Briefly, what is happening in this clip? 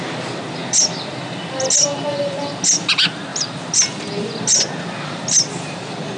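Nestling birds peeping.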